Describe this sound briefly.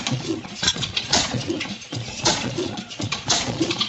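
Old black 26 HP single-cylinder desi oil engine with a heavy flywheel being hand-started.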